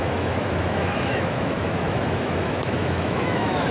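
A pitched sinker of about 95 mph hitting the catcher's leather mitt with one sharp pop about three seconds in, over the steady murmur of a ballpark crowd.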